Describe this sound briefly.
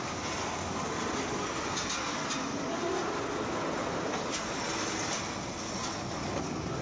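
Loaded freight cars rolling slowly past on jointed rail: a steady rumble of steel wheels, with clicks each time a wheelset crosses a rail joint.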